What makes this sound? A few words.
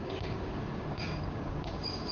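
knocks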